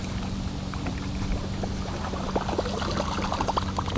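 Water splashing in short, irregular bursts beside the boat as a fishing lure is swept through the surface, the splashes coming more often in the second half, over a steady low hum.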